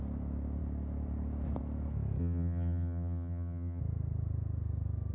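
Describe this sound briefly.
Honda Forza 300 scooter's single-cylinder engine running steadily on the move, through a Chinese copy aftermarket exhaust freshly repacked with fiberglass wool.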